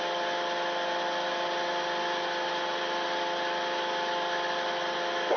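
Roadheader (tunnelling machine) machinery running with a steady, even hum, unchanging throughout, with a brief louder sound about five and a half seconds in.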